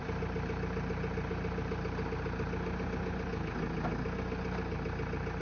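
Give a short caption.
JCB 524 telehandler's diesel engine running steadily under load while unloading logs.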